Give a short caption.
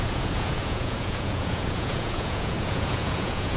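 Ocean surf: waves breaking and washing up a beach as a steady rush of noise that swells and eases.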